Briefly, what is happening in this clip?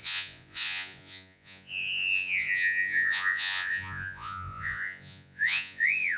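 White-crowned shama calling: loud, sharp clicks mixed with short whistled notes that rise and fall, often in quick pairs, and a few scratchy, falling chattering phrases.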